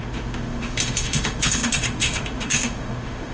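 Computer keyboard keystrokes: a short run of irregular typing clicks, with a sharper click at the very end.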